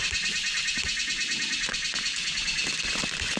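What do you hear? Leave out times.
Dry leaf litter rustling and crackling, with scattered sharp clicks, as gloved hands dig a mushroom out of the forest floor. A steady high drone of forest insects runs underneath.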